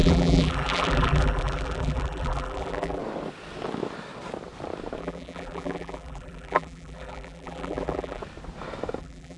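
Wind buffeting the microphone and skis hissing over fresh snow during a fast downhill run, loud for about four seconds, then fading as the skier slows to a stop. Afterwards only quieter scuffs of skis shifting on snow, with one sharp click past the middle.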